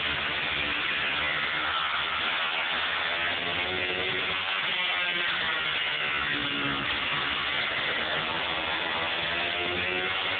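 Motorcycle-engined Westfield Megablade at speed on a sprint run, its Honda CBR1000RR Fireblade inline-four engine note rising and dropping several times as it works through the gears, largely under a steady rush of wind noise on the open cockpit's camera.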